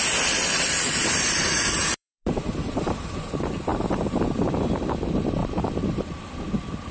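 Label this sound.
vehicle horn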